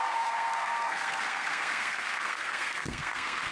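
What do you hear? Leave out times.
A large audience applauding steadily in a hall, with a few cheers rising over the clapping.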